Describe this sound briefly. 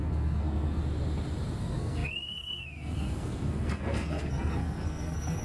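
D19E diesel-electric locomotive's engine running with a steady low rumble.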